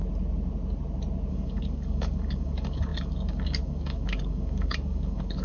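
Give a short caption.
Close-up chewing and biting of a chocolate-coated cheesecake on a stick, with many short, scattered clicks of the mouth over a steady low hum.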